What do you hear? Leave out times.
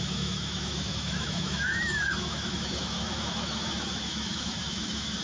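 Steady forest background, a constant high-pitched drone over a low hum.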